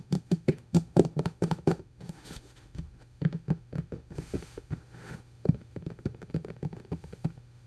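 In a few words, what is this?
tapping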